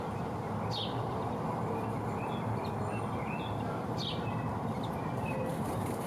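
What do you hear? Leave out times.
Small songbirds chirping.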